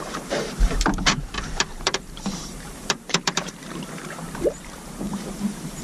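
A run of sharp knocks and clicks, several a second for about three seconds and one more a little later, over a steady hiss of running river water.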